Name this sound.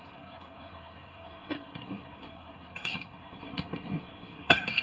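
cutlery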